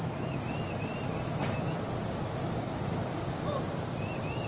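Steady low mechanical hum under a noisy hiss, with a run of about four short high chirps about half a second in and another near the end.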